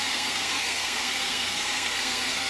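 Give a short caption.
Sawmill band saw running with its blade cutting lengthwise through a teak log: a steady machine drone and cutting noise.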